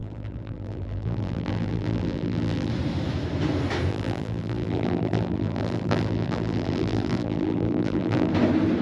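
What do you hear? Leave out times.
Passenger train running on the rails, heard from inside a carriage.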